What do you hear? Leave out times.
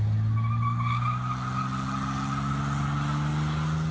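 A pickup truck's engine is held at high revs through a burnout while its spinning rear tires squeal. The engine note holds steady and creeps slightly higher.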